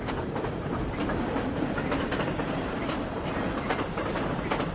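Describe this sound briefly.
BNSF double-stack intermodal freight train rolling past: steady noise of steel wheels on rail, with frequent clicks and clatter as the container cars go by.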